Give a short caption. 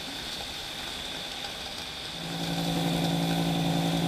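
Steam hissing from beneath the cylinder of a standing narrow-gauge steam locomotive.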